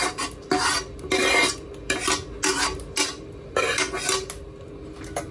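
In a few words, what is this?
pan and colander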